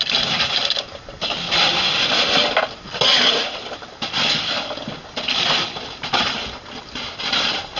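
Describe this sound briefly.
Charcoal briquettes being raked and spread across a metal firebox with a long-handled tool: repeated irregular scraping strokes with crunching and clinking of the coals, the hot bed being levelled under a pig roast.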